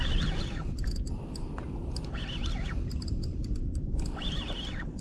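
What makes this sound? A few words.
fishing reel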